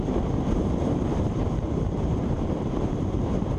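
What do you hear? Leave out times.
Steady wind noise on a GoPro microphone on a motorcycle riding at road speed, a loud low rush mixed with engine and tyre noise, unchanging throughout.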